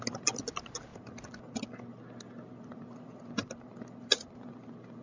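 Computer keyboard typing: a quick run of keystrokes for the first couple of seconds, then a few single key presses, the loudest about four seconds in, over a faint steady low hum.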